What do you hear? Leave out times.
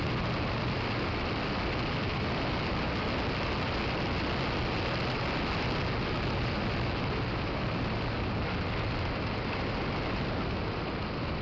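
Aprilia Pegaso 650 single-cylinder motorcycle riding along the road, its engine note steady under loud wind rush on the camera microphone.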